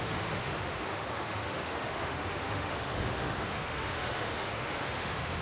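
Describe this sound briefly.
Heavy sea surf breaking against a rocky shore.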